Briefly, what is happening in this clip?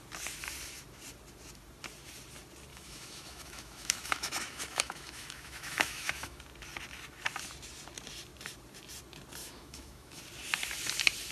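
A sheet of paper being folded into a paper airplane by hand, its creases pressed and smoothed with the fingers: irregular rustling and crinkling with sharp little clicks and scrapes.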